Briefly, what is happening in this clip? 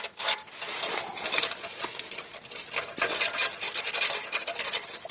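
Stainless steel exhaust band clamp hardware clicking and clinking as its bolts and nuts are fitted and run on by hand.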